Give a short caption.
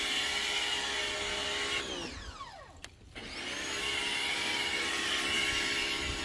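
Ryobi 1600 PSI electric pressure washer running with a steady motor whine over the hiss of spraying soap foam through its soap cup attachment.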